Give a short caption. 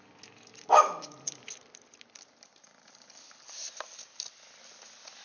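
Young kitten sucking on a human finger, with many small wet sucking clicks over a low purr.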